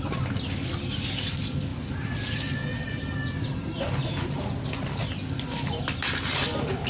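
Chickens clucking and birds chirping in the background, with fresh banana leaf rustling as it is handled and a short, sharp rustle about six seconds in.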